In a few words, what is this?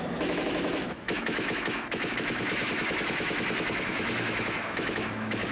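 machine gun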